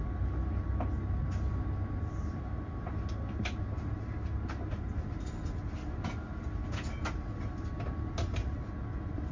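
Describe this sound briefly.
Cabin noise of an Airbus A350-900 taxiing, heard from inside at a window seat: a steady low rumble from the Rolls-Royce Trent XWB engines at taxi power and the rolling gear, with scattered light clicks and knocks.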